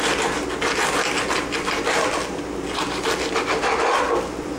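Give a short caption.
Kitchen knife sawing through a toasted club sandwich.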